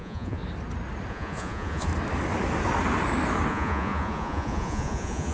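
City road traffic: cars and a van passing, a steady wash of engine and tyre noise that swells about halfway through, over a low rumble.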